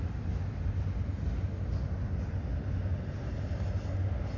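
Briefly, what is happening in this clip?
Two long diesel-hauled double-stack freight trains climbing a steep grade side by side, giving a steady low rumble.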